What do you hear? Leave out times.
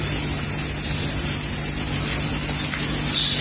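Steady high-pitched insect drone with scattered bird chirps and calls. A few sharp clicks.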